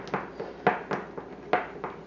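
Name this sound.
mixing bowl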